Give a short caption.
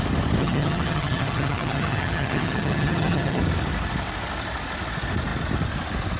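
Scania G360 truck's diesel engine idling steadily.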